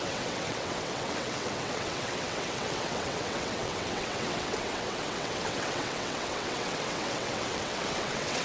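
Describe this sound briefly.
Whitewater rapid rushing steadily.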